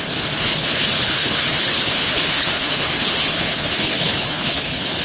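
Hailstorm: hail and rain falling hard onto a concrete patio and timber fence, a dense steady hiss of impacts that swells a little about a second in and eases again.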